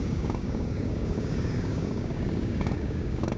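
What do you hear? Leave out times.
A large pack of Royal Enfield motorcycles riding together, among them the rider's own Super Meteor 650 parallel-twin engine, heard as a steady, dense, loud rumble of engines.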